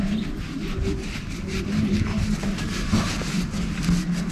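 Terry-cloth towel rubbing and rustling against small chilli peppers as they are wiped clean one by one, in a run of light, quick scratchy strokes.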